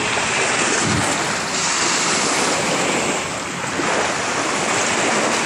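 Small waves washing onto a beach, the noise swelling and falling every second or two, with wind noise on the microphone.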